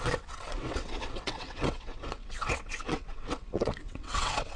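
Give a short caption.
Hard frozen ice being bitten off a block and chewed: a dense, irregular run of crisp crunches and cracks.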